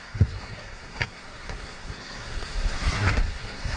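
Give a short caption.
Whitewater rushing and splashing right at a kayaker's camera as the boat runs a steep rapid: loud and chaotic, with repeated hits of water.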